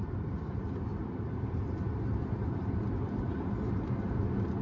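Steady drone and low rumble of a Boeing 737-800's CFM56-7B turbofan engines heard inside the cabin over the wing as the airliner taxis, growing slightly louder toward the end.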